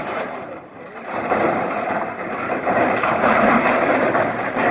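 Backhoe loader's diesel engine running as its arm tears at a corrugated-iron shack.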